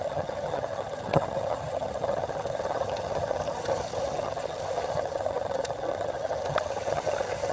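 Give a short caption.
Underwater ambience picked up by a camera in a waterproof housing: a steady watery hiss with scattered sharp clicks.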